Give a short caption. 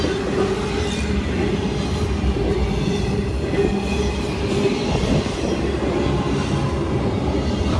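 CSX double-stack intermodal freight train passing close by: a continuous rumble and clatter of steel wheels on the rails.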